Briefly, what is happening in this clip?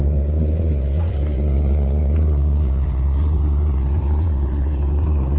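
Tractor pulling a reversible plough through the soil.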